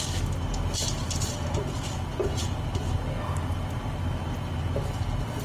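Silicone spatula scraping ground chana dal paste out of a bowl into an aluminium pot, a few soft scrapes and taps over a steady low hum.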